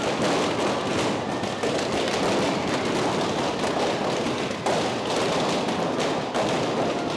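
Fireworks going off in rapid crackles and pops, over the steady noise of a large crowd.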